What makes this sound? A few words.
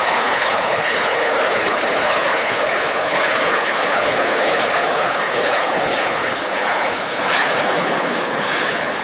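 jet engine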